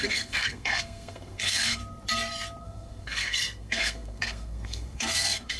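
A spoon stirring and scraping onions and spice powders around a pan as the masala is roasted, in about five separate strokes with faint clinks and ringing from the pan.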